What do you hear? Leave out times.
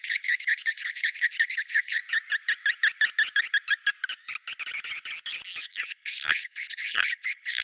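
Edible-nest swiftlet lure call: a dense, continuous twittering chatter of rapid high chirps.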